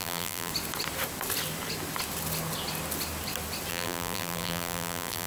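A few sharp clicks, the loudest about a second in, over a steady low hum, with faint short high chirps repeating throughout.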